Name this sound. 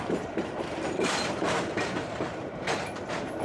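train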